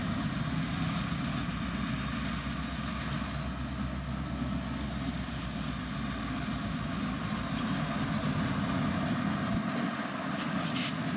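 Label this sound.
freight train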